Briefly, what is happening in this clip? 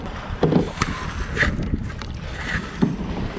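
Paddling a small boat on a lake.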